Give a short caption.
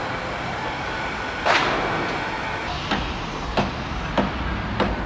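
Steady outdoor city traffic rumble.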